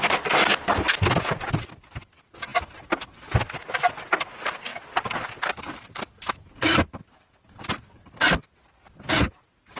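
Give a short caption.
Drywall work: a gypsum board being handled and screwed to metal studs with a cordless drill-driver, giving many short knocks and clicks with brief runs of the driver.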